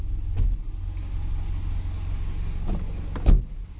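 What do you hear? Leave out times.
Car engine idling with a steady low hum.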